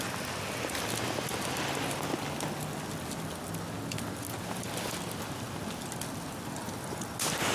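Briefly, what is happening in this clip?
Wood campfire crackling and hissing, with scattered small pops.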